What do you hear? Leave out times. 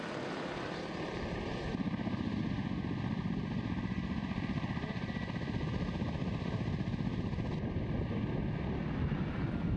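Ka-52 coaxial-rotor attack helicopters flying low overhead: steady rotor and turbine noise.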